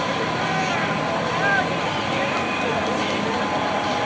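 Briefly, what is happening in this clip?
Indistinct voices with a few short, high-pitched calls, over a steady mechanical hum with a constant whine.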